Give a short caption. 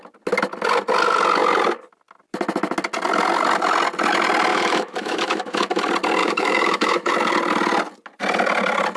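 Hand-held sheetrock knife sawing through drywall along a traced outline: a rasping scrape in several long strokes with short pauses between.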